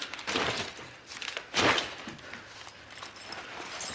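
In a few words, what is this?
impacts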